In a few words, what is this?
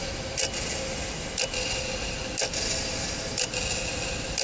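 clock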